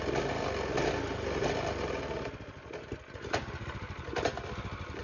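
Harbor Freight Predator 212cc single-cylinder four-stroke engine running on its own, its freshly cleaned carburetor now feeding fuel without starting fluid. It runs steadily, then drops lower about halfway through, with a couple of sharp clicks near the end.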